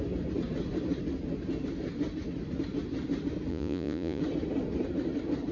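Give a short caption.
Freight cars (tank cars and covered hoppers) rolling past close by: a steady rumble of steel wheels on the rails.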